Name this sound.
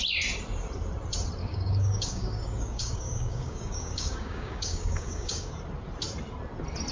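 wildlife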